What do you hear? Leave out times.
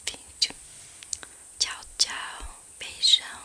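Fingers massaging and raking through a mannequin head's wig hair close to a sensitive microphone: an irregular stream of short, crackly rustling and scratching strokes.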